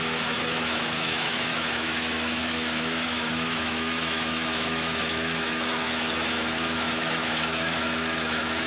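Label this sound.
pocket bike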